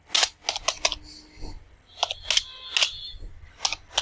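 Computer keyboard being typed on: a dozen or so short key clicks at an uneven pace.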